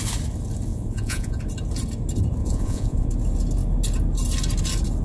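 Small pieces of jewelry clinking and rattling as they are picked through by hand, a few light clicks and a soft knock about two and a half seconds in, over a steady low hum inside a car.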